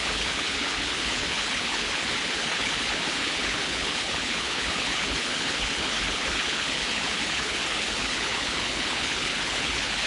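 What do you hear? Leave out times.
Water pouring over a low concrete dam spillway and splashing into the pool below: a steady, unbroken rush of falling water.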